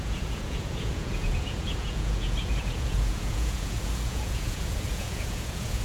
wugu, New Taipei City - Mangrove
台北市 (Taipei City), 中華民國, 11 January, ~13:00